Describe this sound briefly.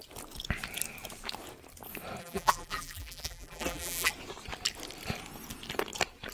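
Close-miked open-mouth chewing and lip smacking on baked chicken, with bites into the meat and frequent sharp clicks throughout.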